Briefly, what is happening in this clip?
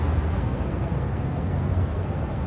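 City street traffic at night: a steady wash of passing cars and other road vehicles.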